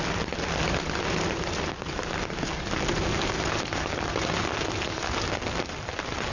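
Steady rain falling, an even hiss with many separate drop taps scattered through it.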